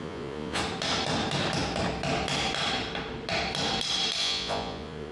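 Cylinder jug of a Polaris 700 twin being worked down over the pistons and rings onto the crankcase: a rapid run of sharp metallic knocks and clinks, about three a second, each ringing briefly, starting about half a second in.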